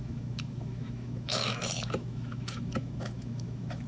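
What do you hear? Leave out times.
A baby sucking and smacking on an ice pop: wet mouth smacks and small clicks.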